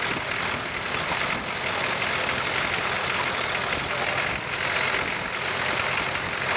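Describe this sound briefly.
Vintage tractor engine running steadily while pulling a mounted plough through stubble.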